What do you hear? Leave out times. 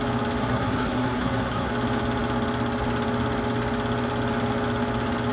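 Super 8 film projector running: a steady mechanical hum and whir with several fixed tones that do not change.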